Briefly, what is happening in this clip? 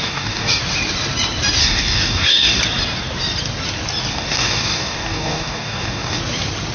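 Macaques moving in shallow pond water.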